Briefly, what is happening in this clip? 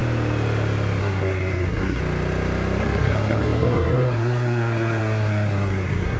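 1999 Suzuki SV650S's 645 cc V-twin engine heard from the rider's seat, revving up and dropping back again and again as the bike accelerates, changes gear and slows for a string of bends.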